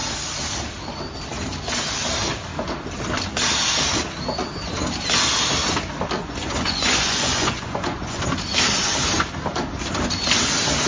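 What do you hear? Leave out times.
Horizontal premade-pouch filling and sealing machine running.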